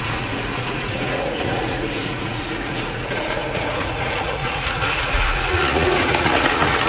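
Model train running along the track, its small electric motor and wheels getting louder from about halfway through as it approaches.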